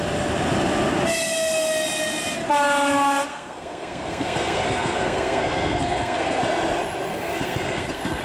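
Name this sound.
passenger train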